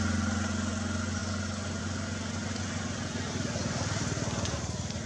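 A motor vehicle's engine running with a steady low hum, fading gradually as it moves away.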